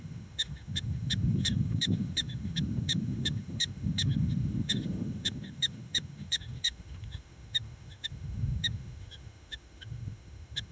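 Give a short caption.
Black-tailed prairie dog barking over and over.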